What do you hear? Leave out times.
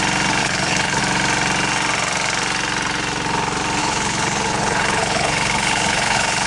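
Yağmur YET-510 walk-behind rotary tiller running steadily under load as its tines dig through garden soil.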